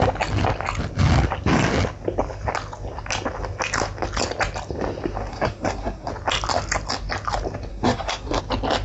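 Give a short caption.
Close-up mouth sounds of eating by hand: wet chewing and lip-smacking on mutton biryani.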